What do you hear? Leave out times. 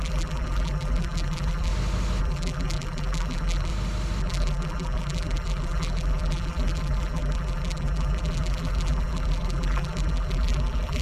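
An engine idling steadily.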